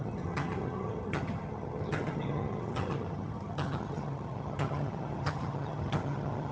Reuterstrasse: Balcony Recordings of Public Actions - Attempt at Ode to Joy in the neighborhood
Sunday, March 22,2020, 6 pm - there was a call to perform "Ode to Joy" together, from the balconies and window, in Corona times. I was curious to hear whether it would happen.
It didn't. Not here at least. The church bells were there, as usual on a Sunday evening. The first bell got nicely mixed with two kids on their way home playing with a basket ball.
One short attempt on an accordion.
In times of closed EU borders, refugees kept outside, in camps, it would be better, as someone suggested, to perform The International, or whatever, but not the European hymn. imho
Recorded on a Sony PCM D100 from my balcony again.